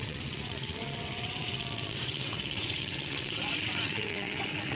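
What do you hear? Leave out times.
A small engine runs steadily throughout.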